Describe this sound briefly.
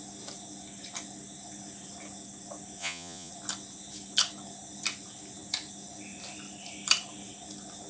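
Close-up mouth sounds of someone chewing roti with potato bhujia: about ten short, sharp wet clicks and smacks at irregular spacing.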